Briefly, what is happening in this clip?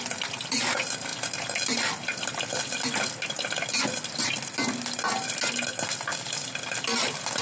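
Metal spatula scraping and clacking against a large metal wok while noodles are stir-fried, the strokes coming in quick irregular runs over a light frying sizzle.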